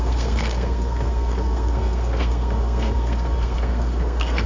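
Close-up chewing of a veggie sub on ciabatta bread, with scattered small crunchy clicks from the bread and raw vegetables, over a steady low hum.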